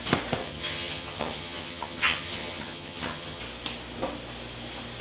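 Scattered light clicks and taps of kitchen utensils and dishes being handled at the counter, the sharpest about two seconds in, over a faint steady hum.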